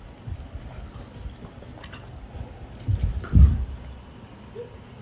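A German Shepherd puppy and an older dog play-fighting: scuffling and bumping, with two loud low thumps a little past three seconds in.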